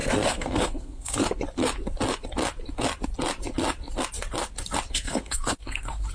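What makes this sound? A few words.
chewing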